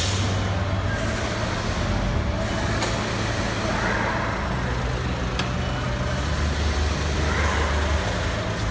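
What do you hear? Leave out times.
Steady car service-workshop noise: a low hum of machinery and engines.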